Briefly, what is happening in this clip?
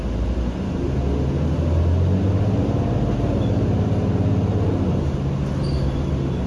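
Cabin noise of a 2008 New Flyer D40LF diesel city bus under way.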